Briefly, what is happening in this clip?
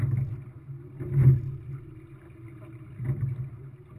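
Quad sculling boat under way at a steady stroke rate of about 20 strokes a minute.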